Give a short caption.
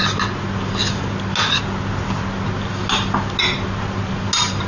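Metal spoon stirring flour in a glass mixing bowl, clinking and scraping against the glass at irregular intervals.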